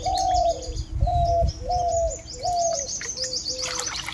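A bird calling a run of about seven short, low calls, roughly one a second, the last few a little lower in pitch, with faint high chirping from other small birds.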